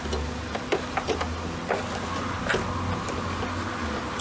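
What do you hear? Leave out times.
Hands working fabric out from under a sewing machine's hemmer foot, with irregular light clicks and taps from the fabric and machine parts over a low background.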